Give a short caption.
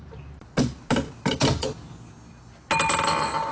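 Sharp clicks and knocks of metal being handled on a hard tabletop.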